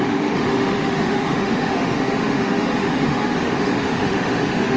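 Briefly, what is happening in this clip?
CNC pipe-cutting machine running steadily as its torch head works its way around the pipe: a continuous mechanical hum and hiss with several steady tones.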